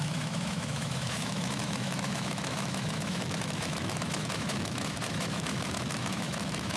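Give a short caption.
Supercharged engine of an AA/FA fuel altered drag car running at a loud, steady idle.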